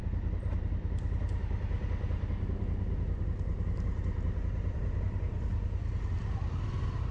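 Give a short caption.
Dual-sport motorcycle running steadily while riding, with a heavy low rumble.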